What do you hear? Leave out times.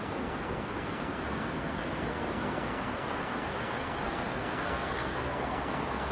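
Steady road traffic on a busy multi-lane city street, with cars passing.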